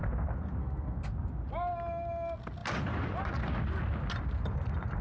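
Salute cannon firing a blank round: one sharp blast about three seconds in, with fainter reports before and after it. A long drawn-out call is held just before the blast.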